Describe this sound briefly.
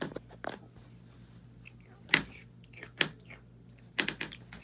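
Handling noise as a hand moves the phone and a plush toy on bedding: irregular sharp clicks and taps with short rustles.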